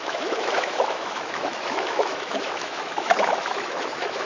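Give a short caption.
Flowing river water: a steady rushing wash that swells and eases now and then.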